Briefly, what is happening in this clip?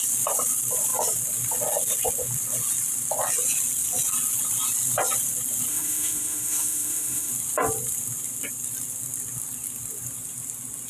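Onion masala and diced vegetables sizzling in oil in a frying pan, with a spatula stirring and scraping against the pan in bouts.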